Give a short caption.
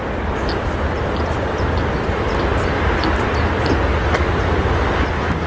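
Electric freight train of tank wagons approaching.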